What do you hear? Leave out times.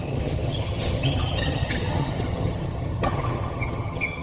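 Badminton rackets hitting shuttlecocks in rallies, many sharp pops at irregular intervals, with sneakers squeaking on the court mat. A steady low hum runs underneath, and the hits echo in a large hall.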